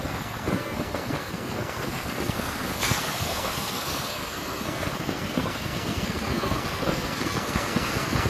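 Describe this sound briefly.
Rough ocean surf breaking and washing up the beach, with wind buffeting the microphone.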